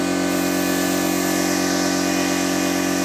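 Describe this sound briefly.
Small portable piston air compressor running steadily, a constant mechanical drone with a steady hiss over it.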